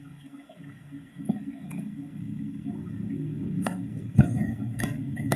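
Handling noise as a painted bottle is moved and turned by hand: a low rumble that builds up, with a few sharp knocks near the end, the second of them the loudest.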